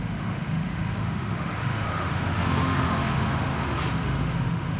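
Yamaha Exciter motorcycle's single-cylinder four-stroke engine idling steadily, with a single sharp click about four seconds in.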